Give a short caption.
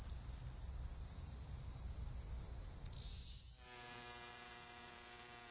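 Cicada singing: a loud, steady, high-pitched buzz.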